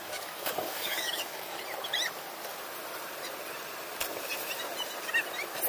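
Stream water rushing over rocks, with children's high shouts and squeals now and then; the loudest squeals come near the end.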